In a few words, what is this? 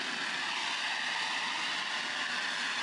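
firefighting hose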